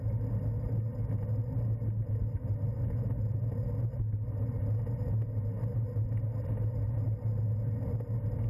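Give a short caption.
Loud, steady low rumble of a bicycle ride, picked up by a handlebar-mounted GoPro Hero 2 camera.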